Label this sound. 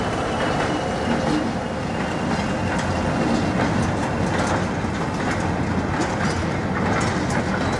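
diesel train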